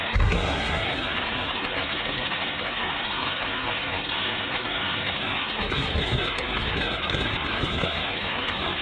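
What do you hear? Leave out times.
Two heavy booms from an M1A1 Abrams's 120 mm tank rounds during live fire.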